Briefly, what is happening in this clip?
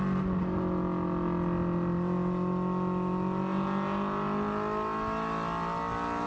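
Mustang notchback ministock race car's engine heard from inside the cockpit, running hard at high revs.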